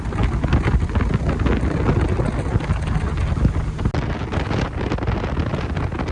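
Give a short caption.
Wind buffeting the microphone aboard a moving boat, over the steady noise of the boat running through the water.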